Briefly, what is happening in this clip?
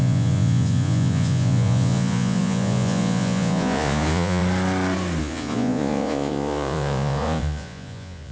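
Off-road buggy's engine pulling hard under load at fairly steady revs.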